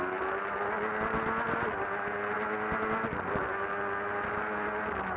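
Superstock BMW racing motorcycle's engine heard from an onboard camera at racing speed: a steady high engine note that climbs gently, with two brief breaks about one and a half and three and a half seconds in, under a rush of wind on the microphone.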